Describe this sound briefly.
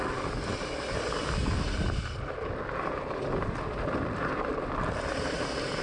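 Trek Farley fatbike ridden along a dirt forest singletrack: its wide knobby tyres rumble and crunch over the trail and the bike rattles without a break, with wind noise on the microphone.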